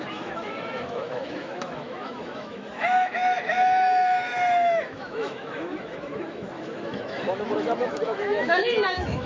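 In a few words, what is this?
rooster crow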